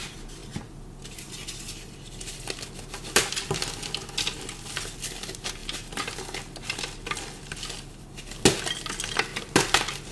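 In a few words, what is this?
chalk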